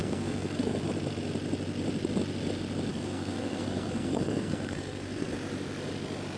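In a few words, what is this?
light aircraft engine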